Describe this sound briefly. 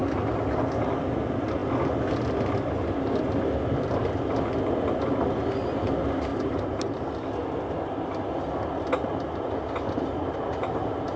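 Passenger train carriage running along the track, heard from inside: a steady rumble of wheels on rails.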